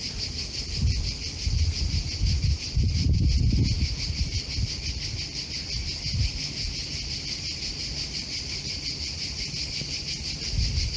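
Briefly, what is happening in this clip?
Steady, high-pitched chorus of chirping insects, pulsing rapidly and evenly.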